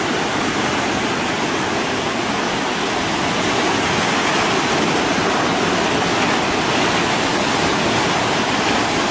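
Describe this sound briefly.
Steady, even rushing noise with no distinct events, and a faint steady hum underneath.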